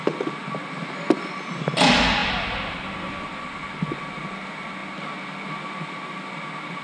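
A few sharp clacks, then one loud bang about two seconds in that rings out and fades slowly, and a lighter knock a couple of seconds later, over a steady hum.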